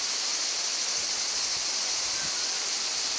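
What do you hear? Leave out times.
A steady, high insect chorus over an even rushing hiss, with a few faint bird chirps.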